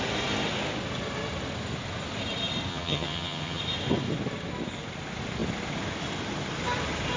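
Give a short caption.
Busy city street traffic: a steady wash of cars, vans, motorcycles and buses passing close by, with a few short horn toots.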